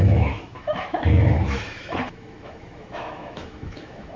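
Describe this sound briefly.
Pit bull puppy vocalizing.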